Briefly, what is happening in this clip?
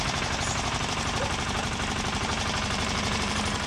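Tractor engine running steadily at a constant speed, with a rapid even firing beat.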